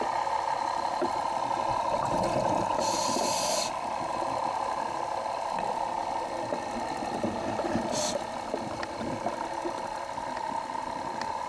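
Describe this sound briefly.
Diver breathing on a scuba regulator underwater.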